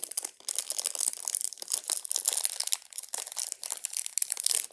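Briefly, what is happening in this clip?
Small plastic toy packaging crinkling and tearing as it is pulled open by hand: a dense, fast, high-pitched crackle with a couple of brief pauses.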